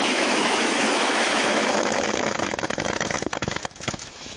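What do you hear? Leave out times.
Tens of thousands of firecrackers packed into an iron trunk going off at once: a loud, dense, continuous crackle of rapid bangs. It breaks off and restarts abruptly several times.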